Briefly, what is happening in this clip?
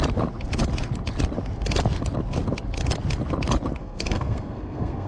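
Footsteps on pavement: a steady run of shoe clicks from someone walking, with the low rumble of a camera being carried.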